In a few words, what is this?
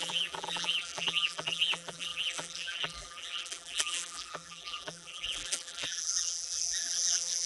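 birds and insects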